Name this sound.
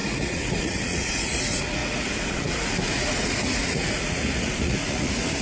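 train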